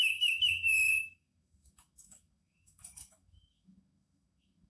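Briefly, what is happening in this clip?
Orange-headed thrush singing two loud bursts.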